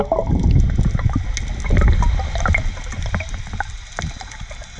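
Underwater sound picked up by a camera in its waterproof housing: a muffled low rumble of moving water, with scattered sharp clicks and crackles throughout.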